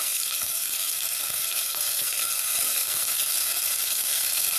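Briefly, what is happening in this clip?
Diced chicken breast frying in hot oil in a stainless steel pot.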